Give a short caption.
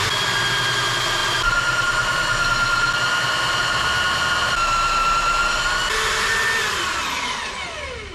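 Electric drill boring into wood: it spins up, runs under load with its whine stepping in pitch a few times.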